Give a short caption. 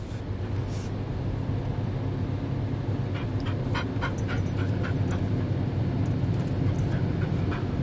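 Steady low hum of the car heard from inside its cabin, with a blue heeler (Australian cattle dog) panting and giving a few short whines.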